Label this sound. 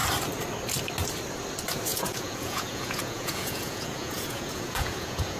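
knocking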